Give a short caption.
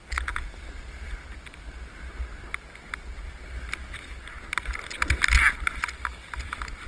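A snowboard sliding and scraping over snow.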